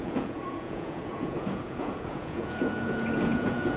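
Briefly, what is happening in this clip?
Running sound inside a KiHa 120 diesel railcar: a low steady engine and rail noise with scattered clicks and a few brief steady tones.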